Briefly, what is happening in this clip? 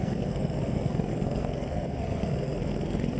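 Onboard sound of a racing go-kart's engine running hard.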